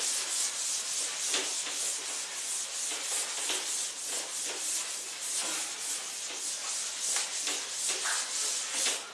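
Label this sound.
board rubbing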